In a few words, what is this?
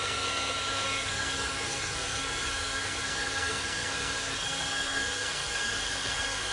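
hair dryer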